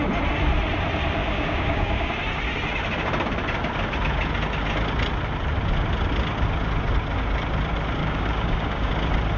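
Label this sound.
diesel truck engine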